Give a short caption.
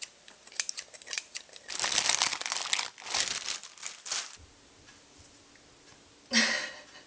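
Kitchen scissors snipping raw food in a ceramic bowl, a few quiet clicks.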